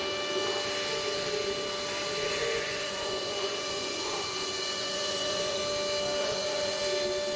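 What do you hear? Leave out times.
CNC router spindle cutting a wooden door panel: a steady machine whine with several pitches held over the continuous noise of the cut.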